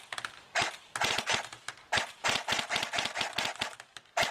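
Valken Battle Rifle airsoft electric gun, fitted with a high-torque motor and an 11.1 V LiPo battery, firing a string of shots. Sharp clicks come singly and in quick irregular groups, several a second.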